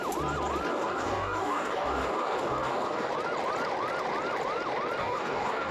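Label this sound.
siren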